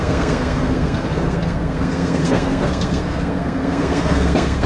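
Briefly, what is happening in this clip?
Class 117 diesel multiple unit under way, heard from the cab.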